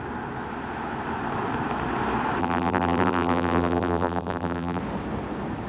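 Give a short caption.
A road vehicle passing by.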